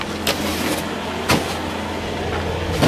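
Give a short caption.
Plastic fish totes knocking and clattering as they are handled and stacked.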